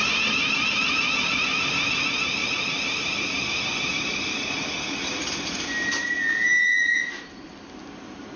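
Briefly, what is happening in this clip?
Thameslink Class 700 electric multiple unit running into the platform.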